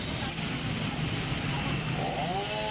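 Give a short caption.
An engine running steadily, with indistinct voices of people talking over it.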